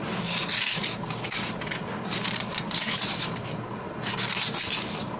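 Pages of a paper photobook being turned and smoothed by hand: several soft rustling swishes, with a sharp tap about a second in.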